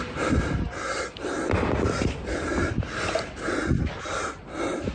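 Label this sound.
breathing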